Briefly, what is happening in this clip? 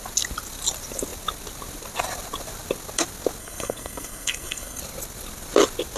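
Close-miked eating: chewing and crunching fried fish.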